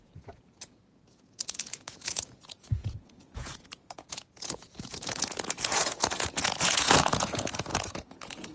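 Foil trading-card pack being handled and torn open: crinkling of the metallic wrapper, with the loudest tearing and crinkling in the second half as the foil is pulled apart around the cards.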